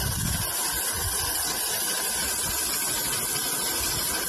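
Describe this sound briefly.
Garden-railway model steam locomotive running with a train of wagons, giving a steady hiss.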